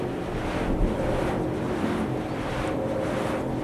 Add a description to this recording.
These wind power plants are of the first ones built in our country (1994), I recorded there in 1995, about their present (2012) technical condition I have no idea.